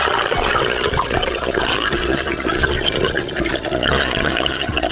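Steady muffled rush of water and bubbles heard underwater through a GoPro action camera's housing, as the freediver moves up through the water.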